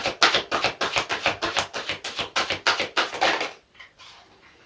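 A deck of tarot cards being shuffled by hand: a quick, even run of soft card slaps, about six or seven a second, that stops a little before four seconds in.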